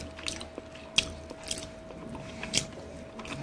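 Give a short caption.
Eating sounds: crunchy bites into the crisp crust of Jollibee spicy Chickenjoy fried chicken and wet chewing, with many sharp, irregular crackles and smacks.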